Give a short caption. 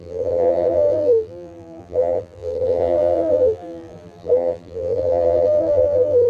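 Ringneck dove (puter, Barbary dove) cooing over and over.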